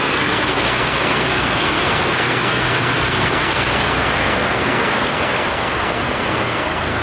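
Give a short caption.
Steady rushing noise of a canal tour boat under way, heard from on board.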